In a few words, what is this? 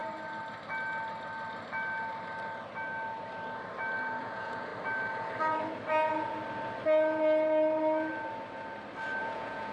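train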